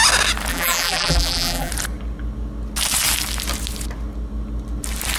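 Dry crunching as a hand presses down hard on a raw pizza layered with nacho cheese Doritos and shredded cheese, crushing the tortilla chips, in three spells.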